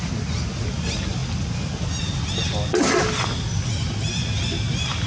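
A single short, loud pitched call about two and a half seconds in, over a run of quick high chirps and a low steady hum.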